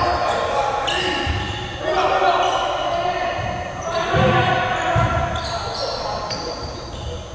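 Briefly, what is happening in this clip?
Volleyball rally in a large gym: repeated sharp hits of the ball off players' hands and arms, ringing in the hall, with players' indistinct calls and chatter.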